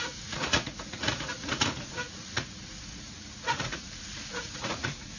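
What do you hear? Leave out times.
Chopped onion and garlic sizzling in oil in a frying pan, sautéing until soft. A wooden spatula stirs and scrapes the pan in irregular strokes over the steady sizzle.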